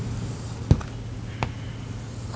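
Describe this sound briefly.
Chalk on a chalkboard: faint scratching and about eight sharp taps as lines, a curved branch and arrowheads are drawn.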